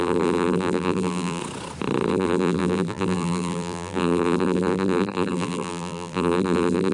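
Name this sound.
cat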